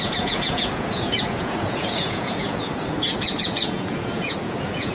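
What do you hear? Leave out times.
Rose-ringed parakeet chattering in scattered bursts of quick, high chirps.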